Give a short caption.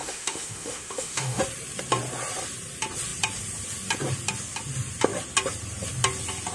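Metal ladle stirring a herb paste frying in oil in a metal pot, scraping and clinking irregularly against the pot, over a steady sizzle.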